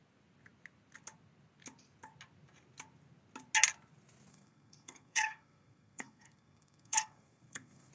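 Great tit's feet and beak tapping and clicking on a metal feeder tray and its wooden food box as it hops about and pecks: scattered, irregular light clicks, the loudest about three and a half, five and seven seconds in.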